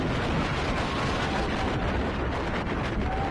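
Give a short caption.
Wind rushing over the microphone and the rumble of an Arrow suspended roller coaster car in motion.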